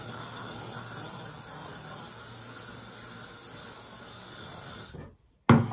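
Aerosol hairspray can spraying in one long continuous hiss that cuts off suddenly about four and a half seconds in, followed by a short thump near the end.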